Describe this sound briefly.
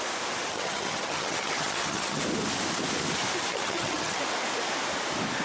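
Steady rushing wind noise.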